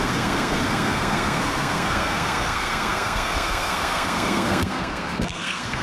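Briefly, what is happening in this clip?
Waterfall pouring and splashing into a pool close by.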